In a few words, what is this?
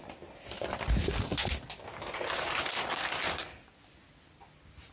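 fabric rustling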